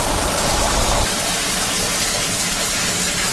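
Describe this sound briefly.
Water from a garden hose gushing steadily into a boat's engine-room bilge, filling it to trigger the automatic bilge pump.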